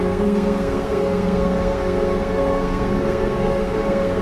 Soundscapes > Urban
Urban Hell
Slow, lush title track, rainy city with sirens, etc.
rain, urban, atmosphere, cops, riot, city